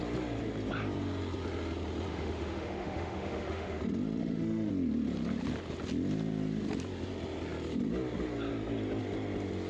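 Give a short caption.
Beta X-Trainer 300 two-stroke dirt bike engine revving up and down in repeated bursts of throttle.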